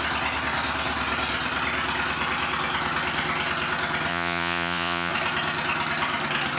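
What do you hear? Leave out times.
Yamaha V Star 950's air-cooled V-twin engine idling steadily through aftermarket Freedom pipes, loud and close to the microphone.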